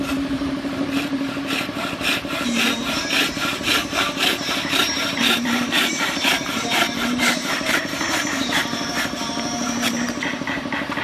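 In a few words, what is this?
hand saw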